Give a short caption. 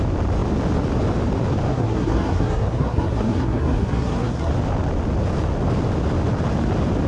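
Steady low rumble of wind and tyre noise from a car cruising at about 113 km/h, with strong wind buffeting the microphone.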